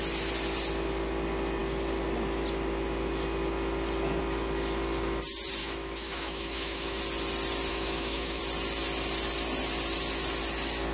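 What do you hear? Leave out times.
Spray gun spraying a clear topcoat of finish onto wooden cabinets. It hisses steadily in long passes, breaking off briefly several times between passes, over a steady machine hum.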